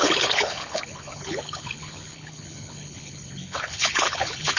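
River water splashing and sloshing around a man wading waist-deep, loudest in the first second, then a few sharp splashes of footsteps through shallow water about four seconds in.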